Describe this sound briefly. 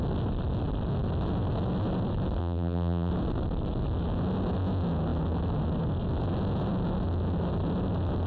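Blade 350 QX quadcopter's electric motors and propellers heard from its own onboard camera: a loud, steady buzz whose low hum shifts up and down in pitch now and then as the motors adjust.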